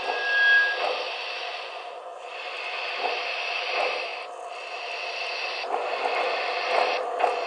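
Sound from the DCC sound decoder of a Broadway Limited HO-scale AT&SF 4-6-4 Northern model locomotive, played through its small onboard speakers as the model runs: a hissing steam sound that drops out briefly every second or two, with a short high steady tone about half a second in.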